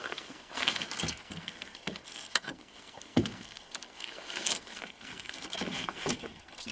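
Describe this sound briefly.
Water splashing and irregular handling noise (rustling, clicks and knocks) as a perch is brought in from the stream and landed.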